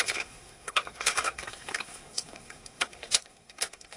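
Irregular sharp clicks and taps of a plastic handheld endoscope handle being handled, with its battery compartment cap being worked by hand. About a dozen separate clicks, some in quick pairs.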